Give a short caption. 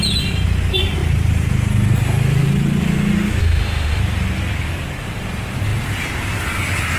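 Street traffic: a motor vehicle's engine running close by.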